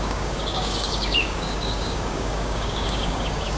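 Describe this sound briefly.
Songbirds singing.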